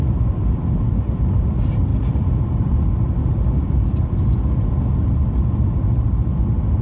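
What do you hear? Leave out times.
Steady low cabin rumble of a Boeing 737-900 on final approach: its CFM56 jet engines and the rushing airflow, with a faint steady high tone above it, heard from inside the passenger cabin.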